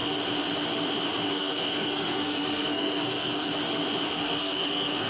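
Arno electric stand mixer beating whole eggs with its wire whisk. The motor comes up to speed in the first moment, then runs steadily with a constant high whine over a whirring hiss.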